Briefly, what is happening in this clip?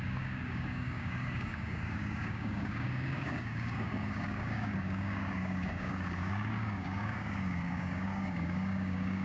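4x4 SUV engine working under load as it climbs a steep, rocky off-road track, its pitch rising and falling with the throttle.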